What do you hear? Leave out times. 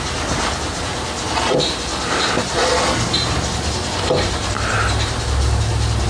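Plastic body-filler spreader being dragged over wet body filler on a car fender in soft scraping strokes.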